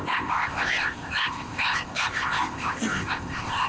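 A dog barking in quick short yaps, about three a second, on and off throughout.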